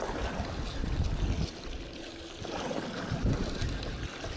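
Wind buffeting the microphone on an open fishing boat, with water washing against the hull and a few low thumps.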